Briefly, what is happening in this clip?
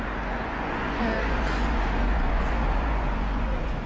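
Street traffic: a road vehicle passing close.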